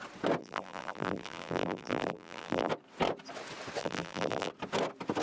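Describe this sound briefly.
Hammer driving a chisel through the rusted sheet steel of a VW Beetle's rear wheel arch: rapid, irregular metal-on-metal blows, broken by a few brief high-pitched sounds.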